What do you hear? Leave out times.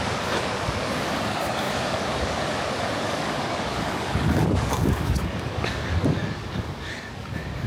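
Steady rush of a rocky mountain river running over rapids.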